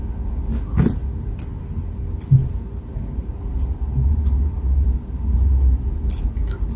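Small, sharp metallic clicks, a few scattered ones, as steel tweezers pull driver pins from a brass lock cylinder and set them down in a pin tray.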